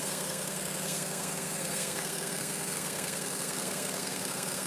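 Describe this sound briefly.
Electric motor of a National NA-250T washing machine running with a steady hum.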